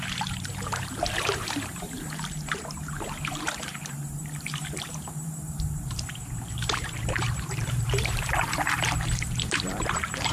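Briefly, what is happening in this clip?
Kayak paddling on calm water: paddle blades dipping and dripping, with irregular small splashes.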